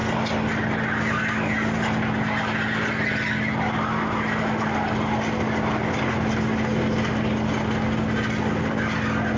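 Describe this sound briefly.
A tractor engine running steadily at a constant speed, with no change in pitch.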